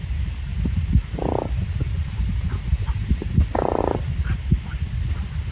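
Steady low wind rumble on the microphone, with a few sharp knocks and two short rough animal sounds. The first comes just before one and a half seconds in; the second, longer one comes about three and a half seconds in.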